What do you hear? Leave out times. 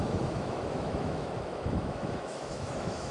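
Keihan 8000 series limited express train running through the station at speed without stopping.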